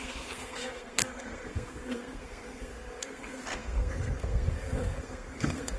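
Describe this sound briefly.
Honeybees buzzing steadily around open hives, a continuous humming drone.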